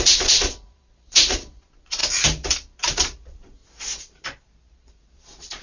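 1940 Royal Signet manual typewriter being typed on, sharp keystroke clacks at about three or four a second, stopping just under a second in. A few irregular single clacks and knocks follow.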